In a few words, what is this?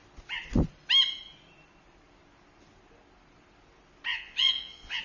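bulbul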